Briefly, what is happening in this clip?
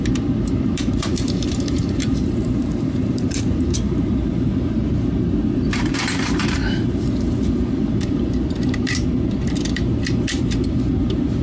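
Scattered small clicks and ticks of hard plastic parts and a small metal tool as a Logitech G Pro Wireless mouse's shell is taken apart by hand.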